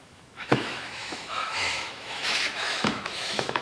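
A man breathing hard in rough breaths, with a sharp knock a little under a second in and a few more knocks near the end.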